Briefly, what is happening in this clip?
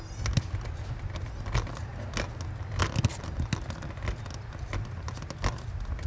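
A wheelchair pushed up a concrete ramp.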